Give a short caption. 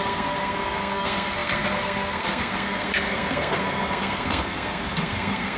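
Vertical injection molding machine running with a steady hum, with scattered sharp clicks and knocks from its moving parts.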